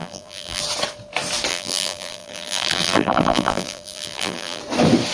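Pages of a book being leafed through: faint paper rustling and soft handling, with one sharp tap about three seconds in.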